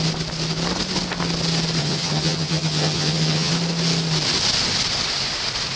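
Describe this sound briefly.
Tow boat's engine running steadily under way, with water rushing and wind buffeting the microphone.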